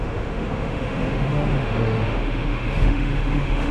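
Fast-food restaurant background noise: a steady low hum of kitchen equipment and ventilation, with faint voices in the background.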